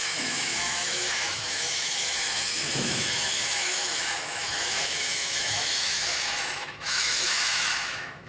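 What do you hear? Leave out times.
Motorized equine dental float with a rotary disc grinding horse incisors during a minor incisor correction.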